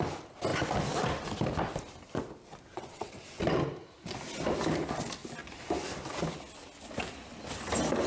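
A cardboard box being handled and a metal pull-up bar slid out of it across a tiled floor: irregular scraping with sharp knocks.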